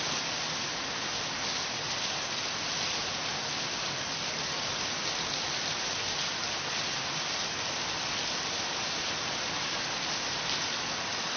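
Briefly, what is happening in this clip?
Steady rain falling, an even hiss of many drops that does not let up.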